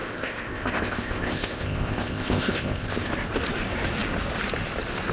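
Mountain bike descending a wet dirt trail: wind rushing over the action camera's microphone and tyres rolling on the ground, with a few short clicks and rattles from the bike.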